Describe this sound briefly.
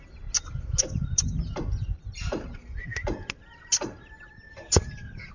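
Pet parakeets making scattered sharp clicks and a few faint short chirps.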